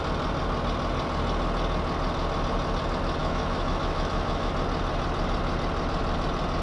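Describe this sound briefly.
The heavy diesel engine of a truck-mounted wood chipper running steadily at constant speed.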